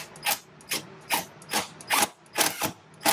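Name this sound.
screw driving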